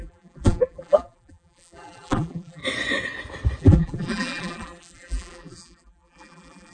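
A young woman's excited breathing and gasps, in short bursts, with a sharp knock about four seconds in.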